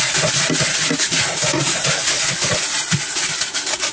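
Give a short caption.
Seasoned raw beef and chicken pieces being stirred and tossed in a metal pot: wet squelching and rustling with quick irregular knocks and clicks against the pot.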